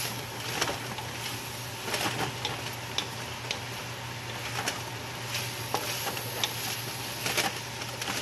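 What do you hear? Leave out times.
Pork, carrots and green beans sizzling in a hot metal wok as they are stir-fried, with a spatula scraping and clicking against the wok again and again, over a steady low hum.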